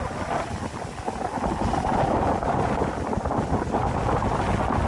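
Wind buffeting the microphone outdoors: an uneven, rough rumble.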